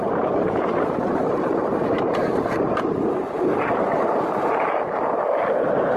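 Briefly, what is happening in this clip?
Skateboard wheels rolling over asphalt.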